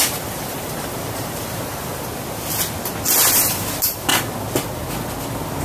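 A 1986 Hunter Original ceiling fan with an oil-bath stack motor runs with a steady airy hiss. A handful of short, sharp noises break through: one at the start, a longer one about three seconds in, and a few quick ones just after.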